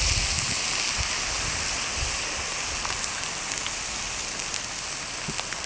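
Steady hiss with scattered faint crackles from a pahoehoe lava breakout steaming where it pours over rock and plants. The hiss comes in just after the start, with a few light gusts of wind on the microphone.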